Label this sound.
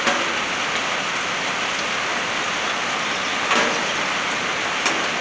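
rain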